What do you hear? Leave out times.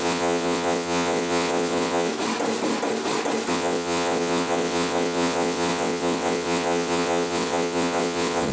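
Old Kromhout 2H3 marine diesel engine running steadily with a rapid mechanical knocking beat.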